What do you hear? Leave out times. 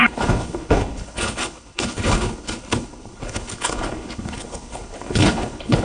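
A knife blade cutting and tearing through a corrugated cardboard box.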